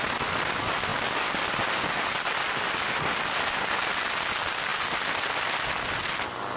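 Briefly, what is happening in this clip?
Wind rushing and crackling over the microphone of a riding motorcycle, loud and steady.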